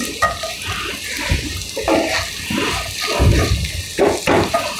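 Sliced onions sizzling in hot oil in a cast-iron pan as a wooden spatula stirs them, with a few knocks of the spatula against the pan, two close together near the end.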